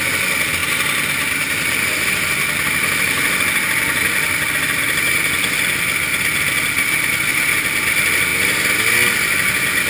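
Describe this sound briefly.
Two-stroke engines of a line of vintage snowmobiles idling and running slowly together.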